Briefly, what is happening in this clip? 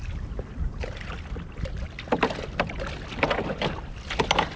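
Small waves slapping against a fishing kayak's hull, with a steady low wind rumble on the microphone. Scattered knocks and rustles come from the line and rod being handled.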